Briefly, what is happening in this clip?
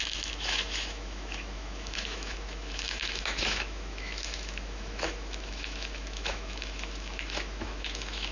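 Pink slime being kneaded and squished by hand as crumbly add-in pieces are mixed through, giving soft crinkly crackles and small pops.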